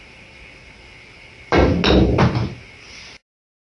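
A pool cue strikes a golf ball used as the cue ball about one and a half seconds in, followed within about two thirds of a second by two more sharp clicks of golf balls knocking together or against the cushion.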